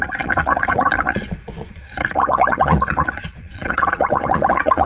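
Bubbling gurgle of a child blowing through a plastic straw into a tub of ink-tinted bubble mixture. It comes in three long blows of about a second and a half each, with short breaks between.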